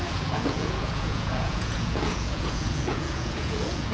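Steady outdoor background noise: a low rumble under an even hiss, with faint voices in the background.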